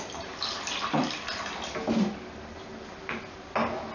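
Water poured from a mixer jar into a pan of pea curry, splashing in, loudest in the first second; then a few light knocks as a wooden spoon stirs the pan.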